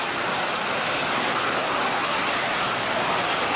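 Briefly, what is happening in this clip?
Aero L-39 Albatros jet trainers on a formation takeoff run, their turbofan engines running at takeoff power: a loud, steady jet roar with a thin high turbine whine.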